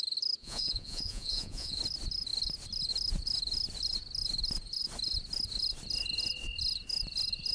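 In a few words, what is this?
cricket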